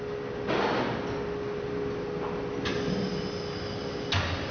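Workshop background noise: a steady hum, with a clunk about half a second in, a rush of hissing noise from about three seconds, and a sharp click near the end.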